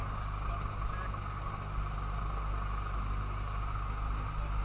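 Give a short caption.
Cessna 150's four-cylinder Continental O-200 engine and propeller running steadily at low power, heard from inside the cockpit.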